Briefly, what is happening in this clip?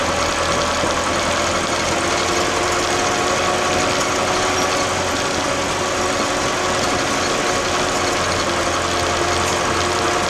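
Case 885XL tractor's diesel engine running steadily while driving.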